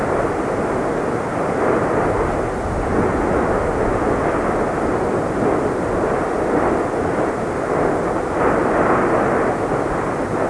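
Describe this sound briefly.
Lava fountains erupting from a row of volcanic vents: a steady rushing roar, with a few brief, sharper bursts as the lava spatters and splashes.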